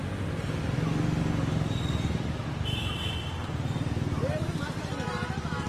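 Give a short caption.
A motor vehicle's engine running steadily with a low rumble, among street traffic, with voices in the background and two brief high tones.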